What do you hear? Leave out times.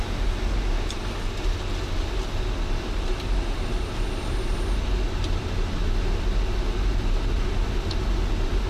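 Volvo S60R's turbocharged inline-five engine heard from inside the cabin at Autobahn speed, over steady road and wind noise.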